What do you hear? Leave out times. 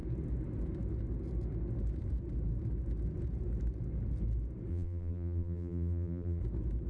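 Steady low rumble of a car driving along a road, engine and road noise heard from inside the cabin.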